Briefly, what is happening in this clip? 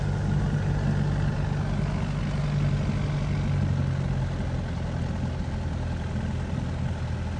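Single piston engine of a four-seat light aircraft running on the ground, heard from inside the cockpit.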